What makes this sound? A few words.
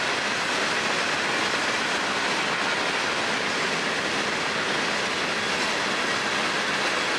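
freight train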